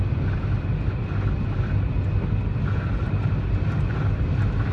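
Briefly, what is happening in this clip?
Steady road and wind noise of a car driving at highway speed, heard from inside the cabin: a constant low rumble.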